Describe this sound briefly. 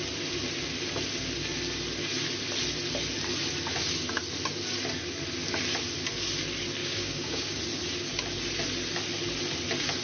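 Cubes of pork rib frying in hot oil in a pan: a steady sizzle, with frequent small scrapes and taps as a wooden spatula stirs and turns the meat.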